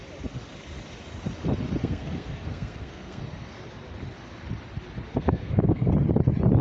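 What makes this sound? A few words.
wind noise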